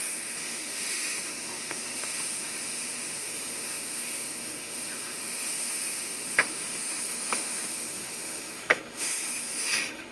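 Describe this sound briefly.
Air hissing steadily out of the neck of an inflated balloon as it deflates and shrinks around a cell phone.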